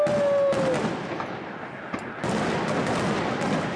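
Fireworks display: aerial shells bursting in quick succession, with loud bangs and crackling. A short held tone is heard in the first second, and the bangs ease off briefly before picking up again about halfway through.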